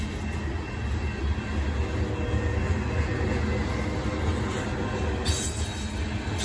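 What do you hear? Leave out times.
Freight train of covered hopper cars rolling past at steady speed: a continuous rumble of steel wheels on rail.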